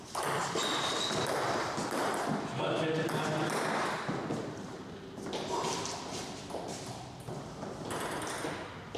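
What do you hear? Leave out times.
Table tennis rallies: the ball clicking back and forth off the paddles and the tabletop in quick, irregular ticks, in several bursts of play with short pauses between points.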